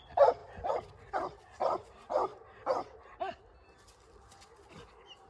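Young black and tan coonhound barking treed at a raccoon up the tree: about seven barks, roughly two a second, stopping about three and a half seconds in.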